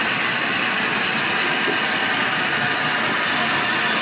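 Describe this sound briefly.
Model railway train running round the track: a steady whirr of motor and wheels on the rails, with a few sharp clicks over rail joints.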